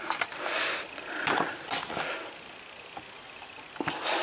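Two sharp clicks about half a second apart, with soft rustling handling noise around them.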